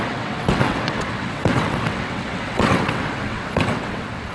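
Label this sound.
fireworks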